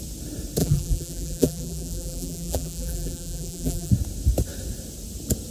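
Footsteps of a walking hiker: low thuds about once a second, some with a sharp click.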